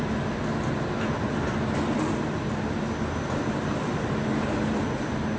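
Steady hum and rumble of running food-processing machinery on a frying line, with a low steady tone.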